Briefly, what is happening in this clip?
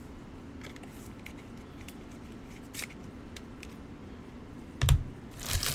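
Trading cards and packs being handled on a table: a few sharp knocks.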